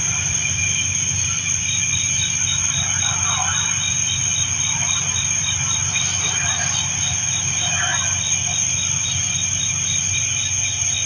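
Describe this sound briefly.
A chorus of crickets.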